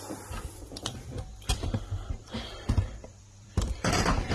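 Irregular clicks, taps and rustling of hands handling plastic wiring connectors and a test light around an engine bay, loudest in a cluster about four seconds in, over a steady low hum.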